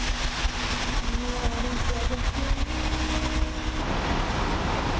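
Road noise and wind rumble from a moving car, heard from inside the cabin, steady and loud with a deep low rumble.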